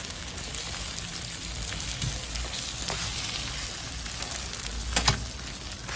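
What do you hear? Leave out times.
Hotteok sizzling in oil on a flat griddle, a steady frying hiss. A few sharp metal clicks from tongs and round presses on the griddle break through.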